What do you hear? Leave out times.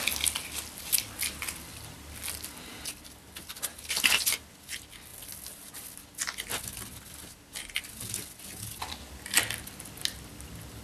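Brush dabbing polyester resin into chopped strand fibreglass mat and hands working the mat: irregular soft crackles and rustles as the mat is wetted out.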